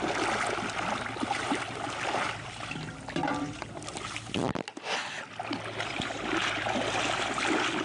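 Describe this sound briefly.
Shallow muddy floodwater splashing and sloshing irregularly as a person wades and moves their hands through it.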